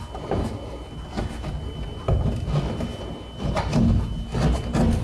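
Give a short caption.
3D-printed ABS access panel being pushed up into a hole in a plaster ceiling: irregular knocks, scrapes and rubs as its flaps catch and spring against the edge of the opening.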